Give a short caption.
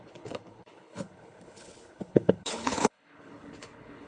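Handling sounds: light taps and crinkles of plastic-wrapped packs.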